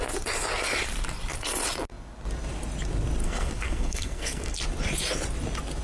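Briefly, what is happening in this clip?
Close-miked biting and chewing of spicy roast chicken.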